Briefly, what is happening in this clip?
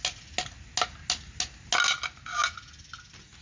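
Metal parts of a taken-apart Porsche 996 Turbo spoiler actuator clicking and clinking as they are handled and pulled apart.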